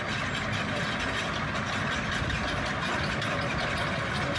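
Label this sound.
diesel engine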